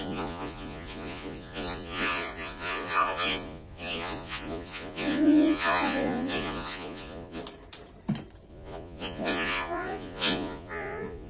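A metal spatula stirring a wet curry in a metal karai (wok), with irregular scrapes and clinks of metal against the pan.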